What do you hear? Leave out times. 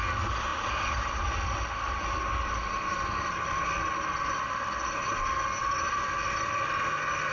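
1989 Arctic Cat Jag 440 fan-cooled snowmobile's two-stroke engine running under way.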